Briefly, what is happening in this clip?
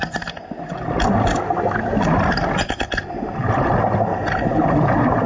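BR45 45-lb hydraulic jackhammer hammering rapidly underwater, chipping concrete, heard through the water.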